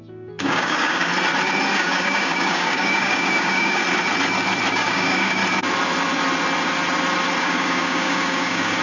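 Electric mixer grinder (mixie) switched on about half a second in, its motor and blades running steadily as they blend mango chunks and sugar into a smooth puree. Its tone shifts slightly about five and a half seconds in.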